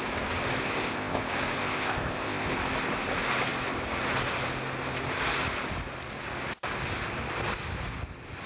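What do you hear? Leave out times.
A boat motor running with a steady low hum under wind buffeting the microphone and the wash of choppy water.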